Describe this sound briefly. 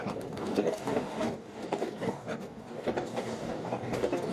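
JR Kyushu 787 series electric train running at speed, heard from inside the passenger car: a steady rumble of wheels on rail with frequent sharp clicks.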